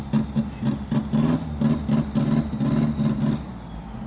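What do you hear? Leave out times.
Isuzu D-MAX 1.9 turbodiesel pickup engine pulling under load.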